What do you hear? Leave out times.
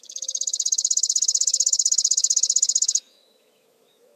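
Chipping sparrow: a few single high chip notes.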